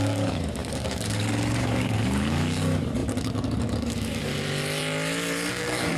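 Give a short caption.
Lifted mud truck on oversized tyres, its engine revved hard again and again as it churns through mud.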